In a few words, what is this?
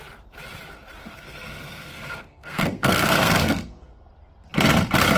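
cordless drill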